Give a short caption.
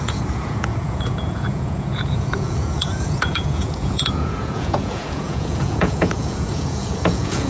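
A carbide burr's metal shank clinking and tapping against the inside of a glass mason jar as it is stirred in caustic soda solution.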